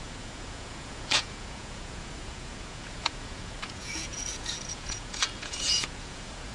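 One loud, sharp click about a second in, then a few fainter clicks and a short rustle of grass brushing past between about four and six seconds in.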